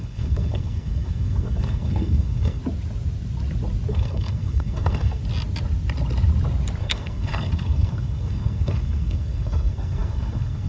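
Steady low rumble of wind and the boat on open water, with scattered faint clicks and rustles, most of them between about three and a half and seven and a half seconds in, as a baitcasting reel is slowly wound and the rod worked.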